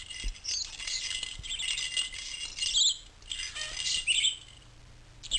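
Budgerigar chattering and warbling, a fast stream of high chirps and squeaky notes with short lulls, cutting off abruptly near the end.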